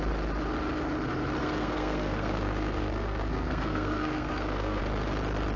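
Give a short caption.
Ariens riding mower's engine running steadily and very loud, heard close up from the mower deck as it mows through tall grass.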